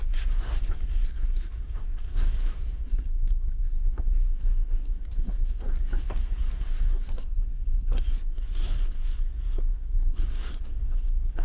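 Steady low drone of a car ferry's engines heard on board, with scattered soft rustles and light clicks of handling.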